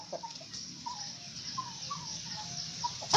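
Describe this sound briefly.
Free-range village chickens (ayam kampung) clucking.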